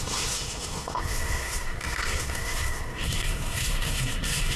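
Hands tossing seasoned skate sashimi, julienned vegetables and water dropwort in a large stainless steel bowl: irregular wet squishing and rustling, with a few light clicks.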